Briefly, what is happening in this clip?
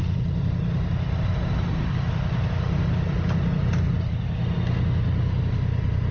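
Motorcycle engine running at low speed.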